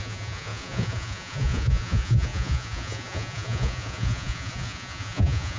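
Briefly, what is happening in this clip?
Minced veal and onion sizzling steadily in a frying pan.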